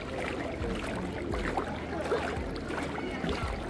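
Water splashing and trickling at an outdoor hot spring pool, with scattered distant voices and short high calls mixed through it.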